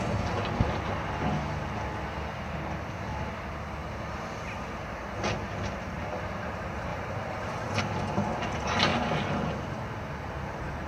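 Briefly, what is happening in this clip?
Cat wheeled excavator's diesel engine running steadily as it works, with a scatter of sharp knocks and clatter from the bucket breaking up and dropping slabs of old road asphalt.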